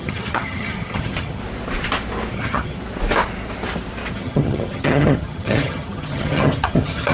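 Scattered knocks and clicks from someone moving about and searching, like cupboards or drawers being handled, with a louder thump about five seconds in and a few more knocks near the end.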